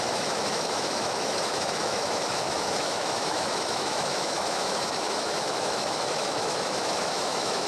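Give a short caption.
Steady rush of flowing stream water, even and unbroken.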